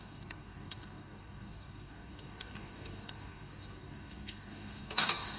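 Light metal clicks and taps of a lathe's four-way tool post as the cutting tool is set and clamped by hand, with one louder metallic clank near the end, over a steady low hum.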